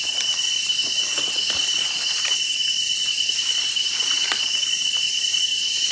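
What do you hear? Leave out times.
Night insect chorus: a steady high-pitched trill with faster pulsing calls above it. A few faint rustles come through.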